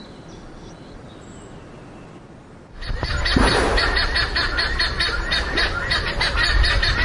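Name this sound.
birds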